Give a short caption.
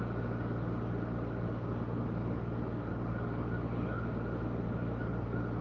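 Emergency-vehicle siren going by.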